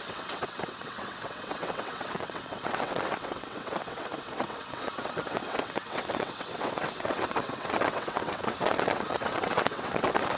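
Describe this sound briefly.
Wind rush and buffeting on the microphone of a camera riding on a moving motorcycle, with road and traffic noise, crackling throughout.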